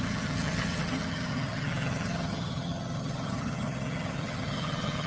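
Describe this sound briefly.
Baroness walk-behind greens reel mower's small petrol engine running steadily as it mows.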